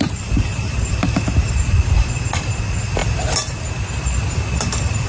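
A metal spoon clinking against a bowl as relish is scooped out: about six short, separate clinks spread roughly a second apart.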